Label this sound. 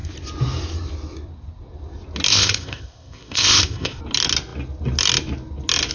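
ratchet wrench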